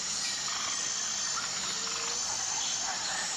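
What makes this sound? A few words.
bird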